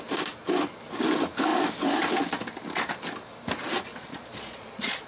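Toy train set pieces being handled and fitted together: irregular clicks, knocks and scraping rubs, busiest in the first couple of seconds, with a single sharp knock near the end.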